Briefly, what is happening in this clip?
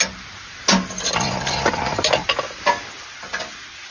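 Thin sticks of firewood clattering and knocking against the steel firebox of a Tent-Mark Designs Wood Stove Side View as they are fed in.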